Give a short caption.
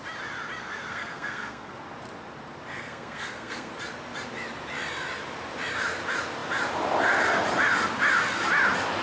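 A flock of American crows cawing: several runs of quick, repeated caws with short pauses between them.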